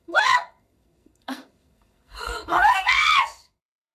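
A woman's wordless cries and gasps of pain as a TCA chemical peel burns her face: a short rising cry, a brief second one, then a longer, louder wavering cry near the end.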